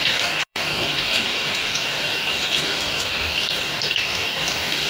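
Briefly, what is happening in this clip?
Vegetable balls deep-frying in hot oil.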